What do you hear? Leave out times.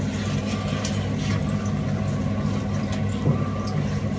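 Shower water running in a bathtub: a steady low hum, with a few drips and small splashes now and then.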